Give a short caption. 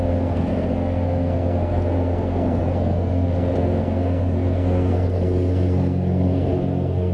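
Single piston engine and propeller of a small high-wing plane, heard from inside the cabin, running steadily while taxiing.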